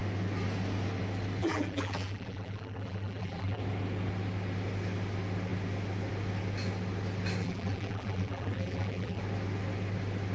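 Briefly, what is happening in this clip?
Steady low mechanical hum of kitchen equipment.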